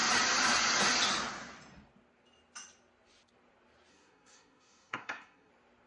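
Vitamix blender running loud at high speed on its smoothie program, then winding down and stopping about one and a half seconds in as the program ends. After it, a few light knocks of glass mason jars and lids set on the counter, two close together a little past the middle.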